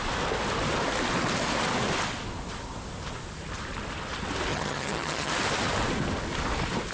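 Sea waves washing up on a sandy beach, swelling twice, with wind on the microphone.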